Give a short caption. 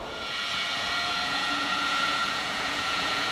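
An S-Bahn electric multiple unit passing close, its electric drive giving several steady high whining tones over the rumble of the train.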